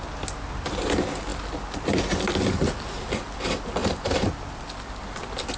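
Cardboard box being opened by hand: a series of short scraping and rustling sounds from the cardboard and packing tape, loudest about two seconds in.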